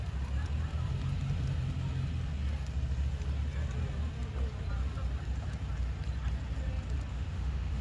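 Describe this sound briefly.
Vintage Volkswagen Beetle's air-cooled flat-four engine running as the car creeps along at walking pace, a steady low rumble.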